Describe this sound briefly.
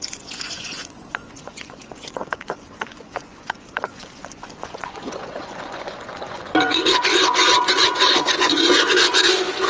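Cooking sounds: scattered sharp clicks and knocks.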